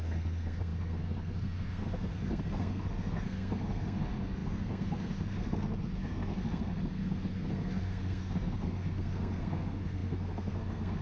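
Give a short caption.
Onboard sound of an off-road utility vehicle's engine running steadily at trail-cruising speed over a dirt track.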